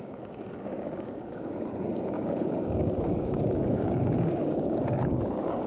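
Skateboard wheels rolling over rough, cracked asphalt: a steady rumble that grows louder over the first two or three seconds, then holds.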